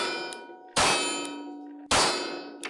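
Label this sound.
pistol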